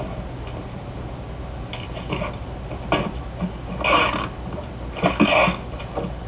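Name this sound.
human breath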